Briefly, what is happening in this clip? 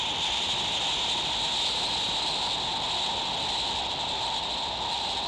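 Wind blowing steadily, a continuous rushing with a hollow, whistle-like tone whose pitch drifts slowly up and down.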